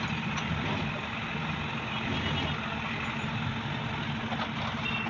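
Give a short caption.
Steady low engine drone with a constant hum, like a vehicle engine idling nearby, with a few faint clicks.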